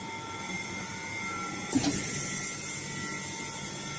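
Double-chamber vacuum packaging machine running with a steady mechanical hum. About two seconds in, a knock as the stainless-steel lid comes down onto the chamber, then at once a steady high hiss as air is drawn out of the chamber to start the vacuum cycle.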